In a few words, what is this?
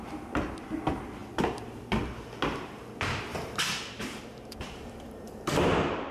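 footsteps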